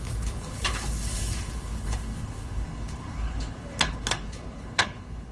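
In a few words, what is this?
metal scraper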